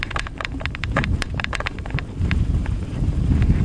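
Mountain bike rattling down a rough dirt trail: a rapid run of sharp clicks and knocks from the bike and its handlebar-mounted camera as it jolts over bumps, over a steady low rumble of tyres and wind. The knocks come thickest in the first couple of seconds and thin out after.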